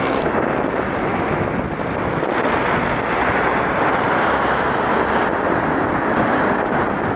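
Steady wind rush over the microphone of a camera moving along a road, mixed with road noise.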